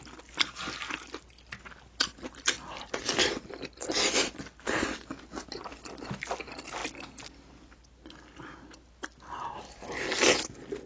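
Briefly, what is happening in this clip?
Close-miked eating of fried rice: wet chewing and mouth clicks, with a wooden spoon scraping a stainless steel pan.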